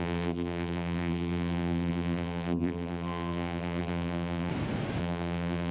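Steady low rumble of engines at a ferry's loading ramp, with a brief faint beep a little after two and a half seconds in.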